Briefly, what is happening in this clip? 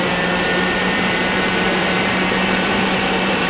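HP 3561A dynamic signal analyzer just switched on, giving a steady electrical hum and whir.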